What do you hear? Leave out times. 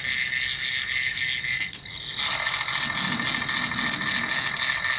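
Tortoise slow-motion stall motor whirring as it drives a plastic rack and pinion that swings model level crossing gates.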